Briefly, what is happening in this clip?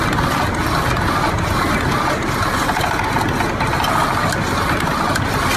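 Flatbed inkjet food printer running, its printhead carriage shuttling back and forth with a steady, evenly repeating mechanical whir.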